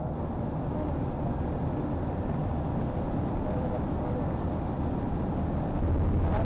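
Steady road and engine rumble heard from inside a vehicle moving at highway speed, growing a little louder about six seconds in.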